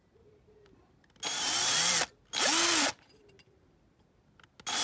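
Small electric drill run in three short bursts, its motor spinning up and winding down each time, the last burst the longest. It is drilling out a plastic clip through the underside of a die-cast model car to free the part it holds.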